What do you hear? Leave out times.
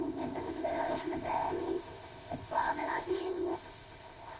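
A steady, high-pitched chorus of chirring insects, with a woman's voice speaking in short phrases over it.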